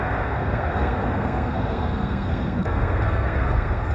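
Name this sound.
engine drone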